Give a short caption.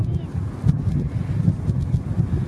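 Wind buffeting the camera's microphone.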